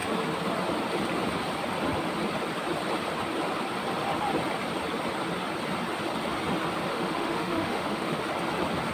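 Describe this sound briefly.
Steady rushing of a shallow, rocky river flowing over stones, an even unbroken wash of water noise.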